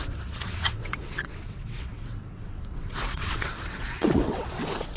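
Scraping and crunching handling noises as a muddy cast iron pipe pulled up by magnet fishing is cleaned off, with a few sharp clicks and one heavy thud about four seconds in.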